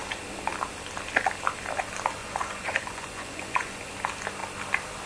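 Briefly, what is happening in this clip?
Chow chow chewing and gnawing on something held between its paws.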